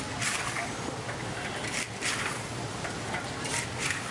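Roasting chestnuts and hot dark grit being scraped and turned by hand in a large wok with a long-handled paddle, a rasping shuffle with each stroke, repeated every second or so. A steady low rumble of street traffic runs underneath.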